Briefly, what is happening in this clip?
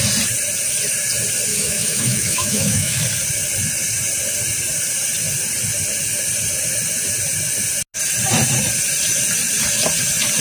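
Kitchen tap running steadily into a stainless steel sink, the stream splashing over a plastic bottle being rinsed and later over sponges being squeezed in a plastic basin.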